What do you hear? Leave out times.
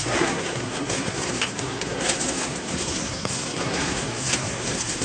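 Kittens playing with a feather wand toy on a plush blanket: rustling of fur, feathers and fabric with scattered soft taps and bumps.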